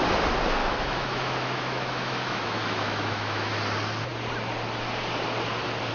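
Waves breaking and washing up on a sandy beach: a steady rush of surf, with a faint low hum underneath for most of the time.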